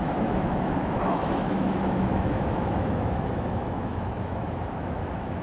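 Steady rushing outdoor noise with a faint low hum underneath, the background sound of a kayak drifting on a river.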